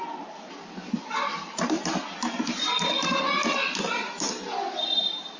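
A run of faint taps on a computer keyboard as a word is typed, with one louder click about four seconds in.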